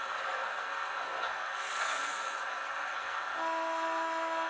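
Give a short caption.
Sound decoder of a Piko H0 model of a Kaluga (TGK2) diesel shunter, with the diesel engine running steadily.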